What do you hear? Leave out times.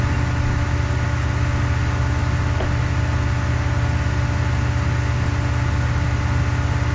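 A steady low hum with a faint whine of several held tones above it, unchanging.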